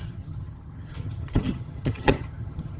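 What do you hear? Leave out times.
Hands handling an AR Blue Clean 675 pressure washer and screwing a hose coupling onto its brass pump inlet: scattered clicks, knocks and rubbing of plastic and brass fittings, over a low handling rumble.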